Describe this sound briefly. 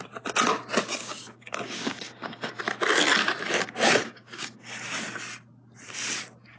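A cardboard keyboard box being opened by hand: the lid rubbing and scraping as it is worked loose.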